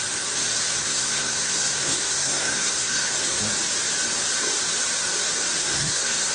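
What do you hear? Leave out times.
Steady hiss of background noise in a quiet bedroom, with a faint high steady whine.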